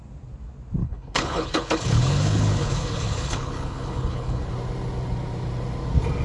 Sound effects > Vehicles
Engine Ignition Outside
Car ignition during a windy day; Knocking and whines from the starter motor can be heard, along with initial engine revving. Recorded on the Samsung Galaxy Z Flip 3. Minor noise reduction has been applied in Audacity. The car used is a 2006 Mazda 6A.
automobile, car, car-exterior, engine, ignition, start